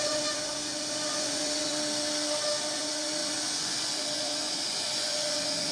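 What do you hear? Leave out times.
CNC router spindle whining steadily as its bit carves relief into a wooden panel, with the hiss of cutting wood.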